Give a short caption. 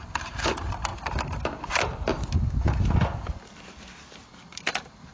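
Handling noise as megohmmeter test leads are pulled out and clipped on.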